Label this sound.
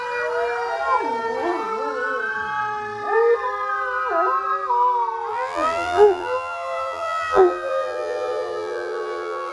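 siren and dog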